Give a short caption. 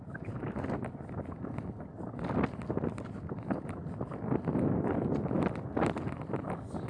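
Wind rushing on the microphone of a camera on a moving bicycle, a loud steady buffeting with many small knocks and rattles from the ride over the path surface.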